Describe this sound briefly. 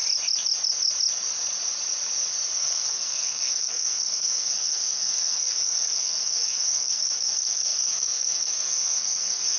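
Chorus of forest insects: a steady, high-pitched pulsing trill.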